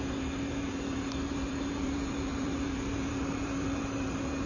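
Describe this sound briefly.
Carrier heat pump outdoor unit running in cooling mode: the condenser fan blows steadily over a constant compressor hum and a steady higher tone.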